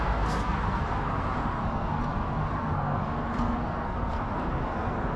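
Steady rumble of road traffic, with a few faint ticks.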